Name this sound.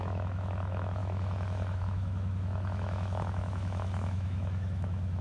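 seaplane engine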